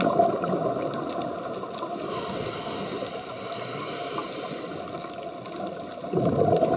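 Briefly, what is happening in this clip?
Scuba regulator breathing heard underwater.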